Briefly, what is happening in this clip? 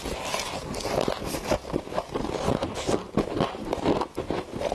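Freezer frost being bitten and chewed: rapid, continuous crunching of packed white frost between the teeth.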